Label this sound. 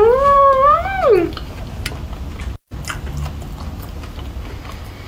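woman humming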